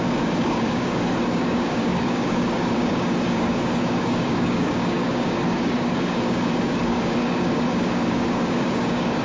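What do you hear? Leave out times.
Loud, steady hiss with a faint steady hum under it, unchanging throughout and with no speech: noise on a poor-quality old sermon recording.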